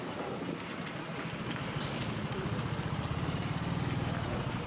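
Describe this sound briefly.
Busy street sound.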